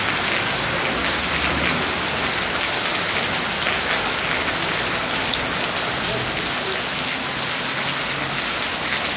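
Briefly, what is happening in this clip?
Steady rain falling on rooftops and a wet street, an even hiss with many fine drop ticks throughout.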